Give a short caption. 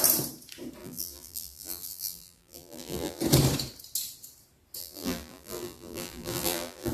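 A blade slitting the clear packing tape along the seams of a cardboard shipping box, with scraping and rustling of tape and cardboard in irregular strokes.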